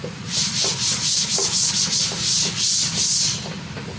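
A chalkboard being wiped clean by hand, a faint run of quick hissing rubbing strokes, about three a second, lasting roughly three seconds, with a few light taps.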